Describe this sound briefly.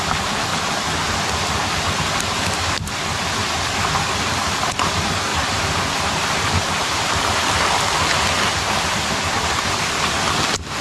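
Steady rushing of running water. A few light clicks of a metal spoon against a camp pot, spreading sauce.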